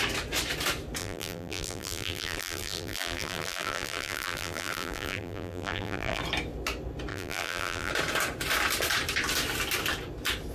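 Paper packet of vanilla sugar crinkling and rustling as it is handled, in three spells with short pauses between.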